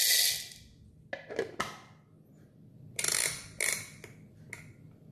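Coffee beans poured from a canister into a plastic grinder hopper, a loud rattle lasting about a second. A few short clicks follow, then a second, shorter rattling burst about three seconds in and a last click.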